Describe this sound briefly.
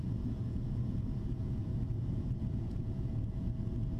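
Steady low drone inside the cabin of a Boeing 777-300ER on descent, from its GE90-115B turbofan engines and the airflow over the fuselage.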